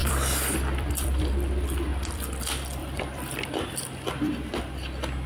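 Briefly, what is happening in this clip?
Close-up wet chewing and sharp mouth clicks from eating curry-mixed rice by hand, with sticky squishes of fingers kneading the rice, over a steady low hum.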